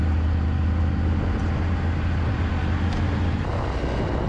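BMW motorcycle engine running steadily at low speed on a gravel track. Its note changes slightly about three and a half seconds in.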